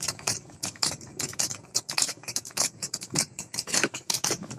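Water buffalo's hooves clattering on a paved road at a run while it pulls a racing cart, with the cart rattling: a fast, uneven stream of sharp clicks.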